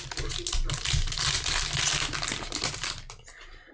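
A trading card pack wrapper being torn open and crinkled by hand: a dense run of crackling that stops a little after three seconds in.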